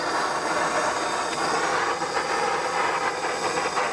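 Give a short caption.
Handheld gas torch with a wire-caged diffuser head burning steadily as it is played over tortillas on a griddle: a constant hissing rush of flame.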